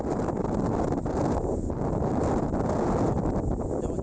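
Strong storm wind buffeting the microphone: a loud, steady rumbling roar.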